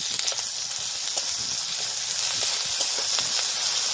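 Sliced onions with garlic and ginger paste frying in hot oil in a metal wok, a steady sizzle. A few light clicks of a metal spatula stirring sound through it.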